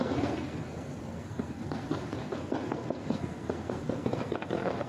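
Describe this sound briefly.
Aerial fireworks.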